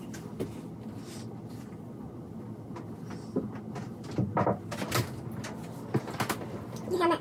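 Household tidying sounds: scattered knocks, clicks and bumps of cupboard doors and objects being handled and put down, with a few sharper knocks about halfway through.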